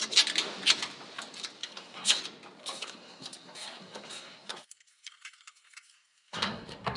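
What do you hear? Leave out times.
Protective plastic film being peeled off a perforated steel pegboard panel.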